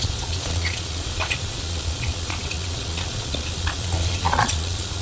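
A person chewing a bite of venison roast, with a few faint clicks scattered through, a small cluster of them near the end, over a low steady hum.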